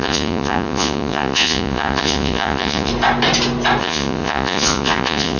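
Engine hoist and lifting chain clicking and ticking as the garden tractor engine is raised, several light clicks a second with one sharper knock about a second in, over a steady low hum.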